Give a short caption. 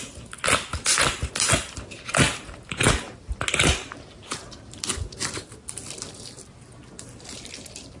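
Soft, sticky slime being pressed and set down by hand in a glass tray, giving runs of small wet clicks and crackles in irregular bursts.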